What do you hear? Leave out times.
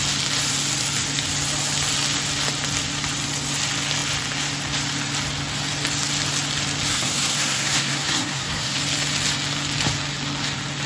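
Bamboo shoots and onions sizzling in a frying pan while being stirred with a wooden spoon.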